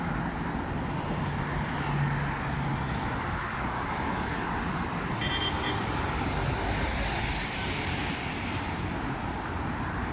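Steady traffic noise from a busy multi-lane highway: the tyres and engines of many cars, vans and city buses passing continuously, with a low engine drone from a heavier vehicle now and then.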